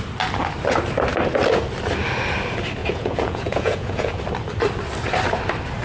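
Large glossy paper poster rustling and crackling as hands turn it over and smooth it flat, with a burst of sharp crinkles between about a half and one and a half seconds in, then lighter, scattered rustles.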